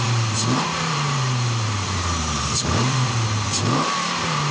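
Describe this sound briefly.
1993 Dodge Viper RT/10's 8.0-litre V10 idling and revved in a series of quick throttle blips, each falling back to idle.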